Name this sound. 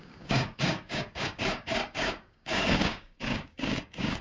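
rasping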